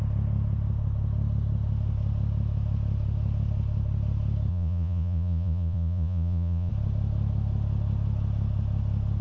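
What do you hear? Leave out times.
Lexus IS350's 3.5-litre V6 heard at the tip of an HKS Hi Power cat-back exhaust with an Invidia mid-pipe, idling with a steady deep drone.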